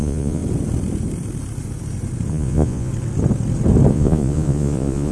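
A motorbike running along the road, its engine and the rush of air making a steady low rumble that swells briefly a few times.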